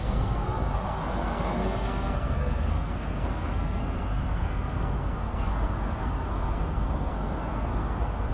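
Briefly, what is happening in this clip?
Steady, loud road traffic noise from passing vehicles, heaviest in the low rumble.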